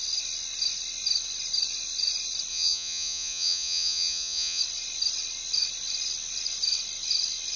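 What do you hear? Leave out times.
Insects chirping steadily in a high, evenly pulsing chorus.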